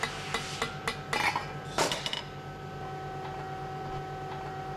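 A screwdriver worked inside a steel pump head, its tip clicking against metal in an even rhythm of about three clicks a second, as the shaft is freed. The clicking stops about half a second in and gives way to two louder metallic clatters, then only a faint steady hum remains.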